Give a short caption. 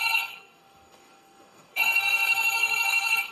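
Desk telephone ringing.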